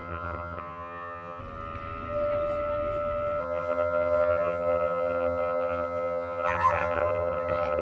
no number, Rue Hector Berlioz, Grenoble, Francia - Audience influencing sonic materials
Recording during Itinérances Sonores #1
Auvergne-Rhône-Alpes, France métropolitaine, France, October 2020